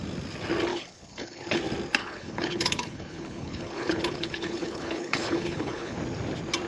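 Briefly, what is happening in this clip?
Bicycle ridden over dirt jumps: tyres rolling on packed dirt with wind on the microphone, and sharp clanks and chain slaps over the bumps and landings. A steady rear-hub freewheel buzz comes and goes as the rider coasts.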